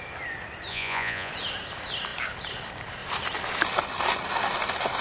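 A bird calls with a series of short chirps that slide downward in pitch. From about halfway on, irregular crunching footsteps in dry leaf litter take over.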